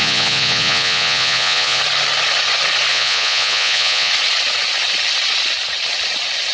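Battered tempe sizzling in hot oil in a wok, a steady frying hiss.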